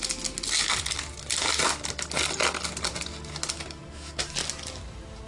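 Foil trading-card pack wrapper crinkling as it is opened by hand, in two louder bursts of crackling about a half and one and a half seconds in, then fainter rustling that fades out.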